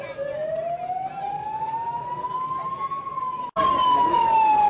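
A wailing siren, its pitch gliding slowly up and down over a few seconds per sweep. It breaks off for an instant about four seconds in and comes back louder.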